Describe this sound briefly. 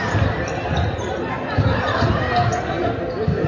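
A basketball dribbled and bounced on a hardwood gym floor, a run of short thuds, under steady crowd chatter in a large gymnasium.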